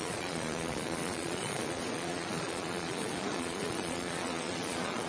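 Steady, even rushing hiss with no distinct tones or events.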